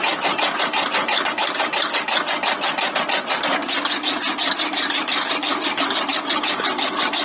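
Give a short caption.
Miniature chaff cutter chopping fresh grass, its flywheel blades driven by a small electric motor through a rubber belt: a fast, even chopping rhythm over the steady whir of the motor.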